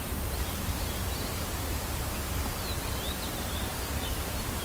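Outdoor ambience: a steady hiss with uneven low wind rumble on the microphone, and a few faint, scattered bird chirps in the middle.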